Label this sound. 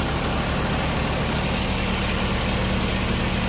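tractor engine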